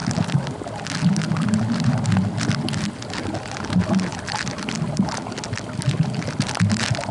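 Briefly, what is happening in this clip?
Underwater sound heard through a camera's soft waterproof pouch: a constant crackle of sharp clicks with irregular low rumbles and sloshing.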